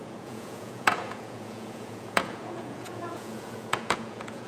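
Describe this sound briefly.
Sharp clacks of clear plastic food tubs being handled and set down on a tray, four in all, the last two close together, over a steady kitchen hum.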